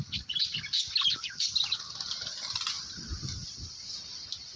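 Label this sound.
budgerigar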